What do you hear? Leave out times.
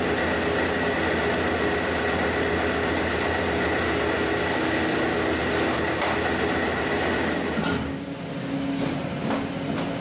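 A Makita sliding miter saw cuts through a wood board, its blade spinning down with a falling whine after the cut.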